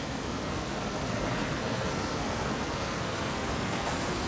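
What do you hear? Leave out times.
Strong wind over a rough sea: a loud, steady rushing noise of wind and surf that swells and eases in a few long gusts.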